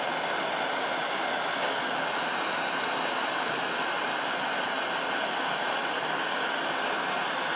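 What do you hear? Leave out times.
Hot air rework gun blowing steadily over a surface-mount chip: a constant rush of air with a faint fan whine in it. It is heating the chip from above to reflow the solder under its thermal pad.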